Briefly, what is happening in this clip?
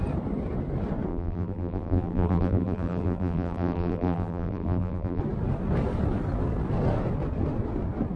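A car driving along a road: a steady rumble of road, tyre and wind noise.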